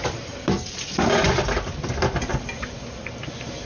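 Boiled potatoes and their cooking water tipped from a steel pot into a stainless-steel colander in a sink: a sharp metal knock under a second in, then water splashing and draining through the colander, tapering off.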